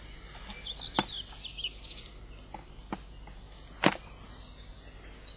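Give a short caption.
Steady, faint chirring of insects, with a few short chirps, under several soft clicks and taps from a penknife and a mackerel fillet being handled on a plastic cool-box lid.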